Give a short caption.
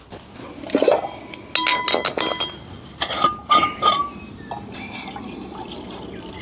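Camp cooking handling: scattered light clicks and taps.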